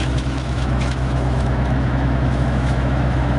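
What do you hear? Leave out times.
AFE RDM34 Compact disc mulcher on a John Deere compact excavator, spinning and shredding brush, a dense crackling, chewing noise over the excavator's steady diesel engine.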